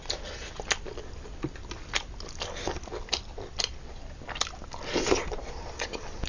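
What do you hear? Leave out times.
Close mouth sounds of a person eating rice and curry by hand: chewing and wet lip smacks, with a few louder smacks spread through.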